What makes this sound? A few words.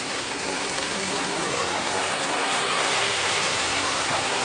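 lawn mower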